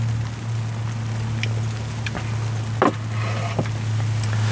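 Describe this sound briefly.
Ice cubes clinking and rattling against the sides of a glass of beer as it is swirled by hand.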